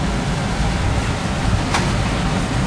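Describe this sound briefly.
Steady outdoor background noise.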